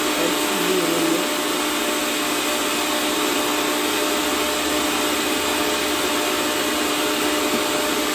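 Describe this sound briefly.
Electric stand mixer running steadily, its beaters whipping a thin milky cream mixture in a plastic bowl, a constant motor whine with a hiss.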